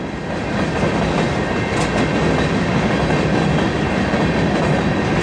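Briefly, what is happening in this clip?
Freight train of open-top hopper cars rolling past: steady rumble and rattle of steel wheels on rail.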